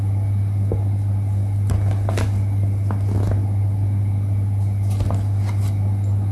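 A steady low hum, with a few faint paper rustles and small ticks as a printed instruction sheet is handled.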